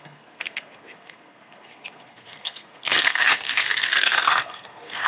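Crisp fried spinach leaf chips being picked up and crushed in a hand. Light rustles and clicks come first, then about three seconds in a dense crackling crunch lasting about a second and a half, and a shorter crunch near the end. The crunch shows the chips are brittle and crispy.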